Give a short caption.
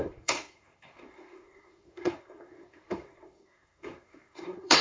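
Irregular clicks, knocks and clatter of hands and a screwdriver handling the plastic casing and metal parts of a CNY E960 embroidery machine as it is taken apart; no motor is running.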